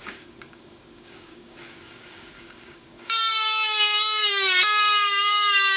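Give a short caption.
An oscillating multi-tool cutting into a hemlock beam.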